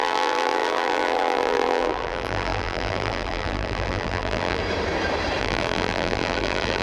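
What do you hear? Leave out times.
Norfolk Southern grain train at a grade crossing.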